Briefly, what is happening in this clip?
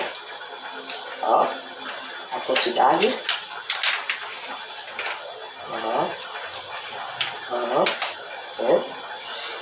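Scattered light taps and crinkles of a plastic seasoning sachet being squeezed and shaken over chicken pieces in a plastic bowl, with brief stretches of a quiet voice in between.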